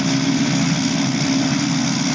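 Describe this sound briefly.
Pilatus PC-12 NG's single turboprop engine and propeller running as the aircraft taxis and turns onto the runway, the propeller tones shifting in pitch.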